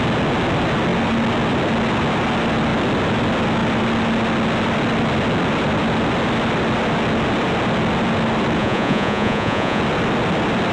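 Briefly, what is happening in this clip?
Engine and propeller of a radio-controlled glider tug, heard loud and overloaded through a camera mounted on the aircraft, with much wind rush.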